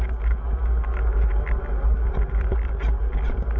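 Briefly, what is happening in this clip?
Dirt bike engine running under way, with wind buffeting the bike-mounted microphone and frequent sharp knocks and rattles from the bike.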